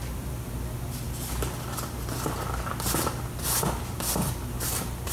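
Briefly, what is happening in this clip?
Soft rustling and scraping as shredded mozzarella is pushed with the fingers off a paper plate into a ceramic casserole dish.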